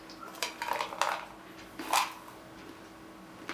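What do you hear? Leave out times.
Salted peanuts clattering and rattling in a tin can as it is tipped up and the nuts are poured into the mouth.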